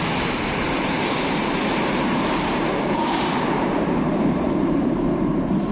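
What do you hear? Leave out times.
Moscow Metro train pulling out of the station and running off into the tunnel.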